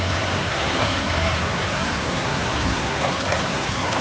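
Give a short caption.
Steady rain falling on pavement and grass, with scattered sharper ticks of single drops.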